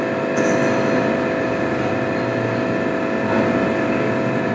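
A steady mechanical hum with several steady tones, unchanging throughout.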